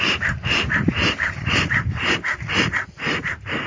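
Honey bee smoker's bellows pumped rapidly, pushing quick, even puffs of air through the can, about three a second, to fan freshly lit paper into a fire.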